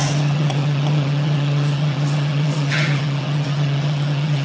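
A steady low hum, with a few faint soft clicks and a brief rustle about two and a half seconds in as thread is handled on the sewing machine.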